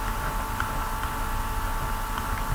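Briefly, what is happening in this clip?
Steady electrical hum and hiss of a recording setup, with a few faint scattered ticks.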